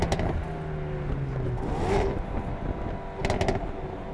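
Hyundai Veloster N's 2.0-litre turbocharged four-cylinder running on the road with its sport exhaust open, the engine note shifting partway through. Sharp exhaust crackles ('popcorn') come in short clusters near the start and again about three and a half seconds in.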